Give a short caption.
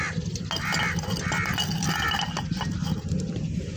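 Crows cawing in bursts now and then, over clinks and knocks of a metal ladle against the aluminium tea pot and cup as milky tea is ladled out.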